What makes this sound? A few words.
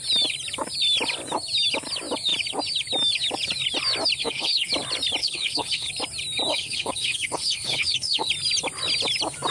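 chicks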